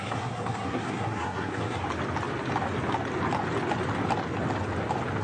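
Horses' hooves clip-clopping in a quick irregular patter over a steady noisy rumble.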